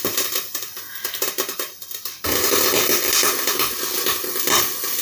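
Eggplant slices frying in hot sunflower oil in a covered frying pan: irregular crackling and popping over a low sizzle, growing louder about halfway through.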